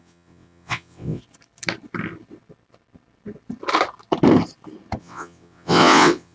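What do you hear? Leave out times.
Packaging of a trading-card box being torn open and crumpled.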